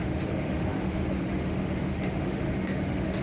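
Metal forks clinking faintly against a ceramic plate a few times as they cut into a piece of braised beef, over a steady low room hum.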